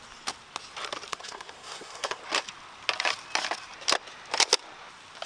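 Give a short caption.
Plastic Nerf toy blasters clacking as they are set down on and picked up from dry pine needles and leaves, with rustling of the leaf litter.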